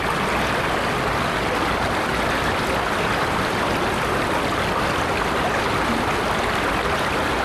A binaural recording.
Headphones recommended for best listening experience.
A personally "defined" 400 Meter space of the Ilm river revealing its diverse tones, forms and gestures. The night peripheral ambience is relatively calm so there is less masking of the space.
Recording technology: Soundman OKM, Zoom F4.
Landkreis Weimarer Land, Thüringen, Deutschland, 20 April 2021